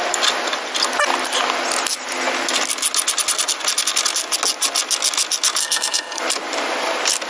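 Hand ratchet clicking in a quick run of short strokes as a brake caliper bracket bolt is run in. A single sharp metal clink sounds about a second in.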